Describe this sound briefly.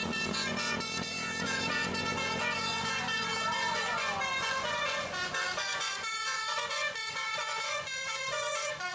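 Bus 'telolet' multi-tone air horns playing a quick tune of stepped notes.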